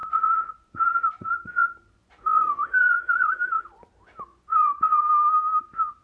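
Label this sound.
whistling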